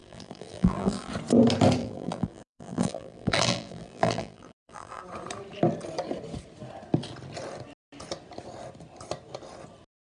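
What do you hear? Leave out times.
Foaming pump bottle of face wash being pumped and handled: a series of sharp clicks and knocks.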